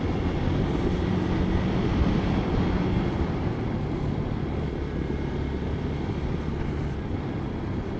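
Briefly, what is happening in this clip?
Hero XPulse 200 4V single-cylinder motorcycle engine running under way, its pitch climbing several times as it accelerates and easing off in between.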